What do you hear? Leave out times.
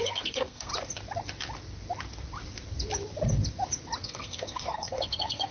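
Several francolins pecking at food on a wooden tree stump: a faint, busy patter of light beak taps and scratches.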